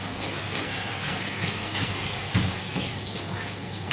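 Shower water running steadily and spraying onto a wet cat's fur as it is rinsed.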